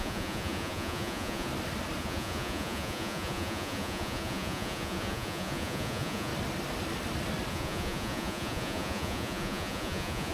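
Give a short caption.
Verzasca River rushing down a short whitewater cascade over rocks: a steady, even sound of churning water.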